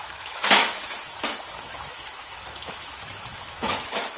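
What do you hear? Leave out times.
Bamboo being cut and split with a blade: quick irregular wooden knocks and cracks, with five louder strikes that ring briefly.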